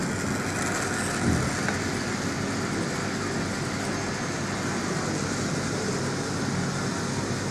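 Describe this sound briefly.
A Rivarossi D245 model diesel locomotive running around its track, making a steady mechanical running noise.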